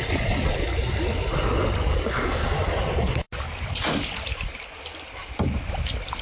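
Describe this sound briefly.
Wind rushing over the microphone and water sloshing as a small boat moves along a river.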